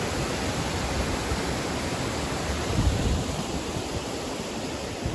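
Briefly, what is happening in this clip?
Waterfall pouring down rocks into a shallow pool: a steady, even rush of water.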